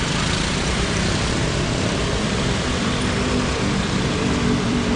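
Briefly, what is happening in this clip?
Many motor scooters and motorcycles running and pulling away together in a steady din of small engines and traffic.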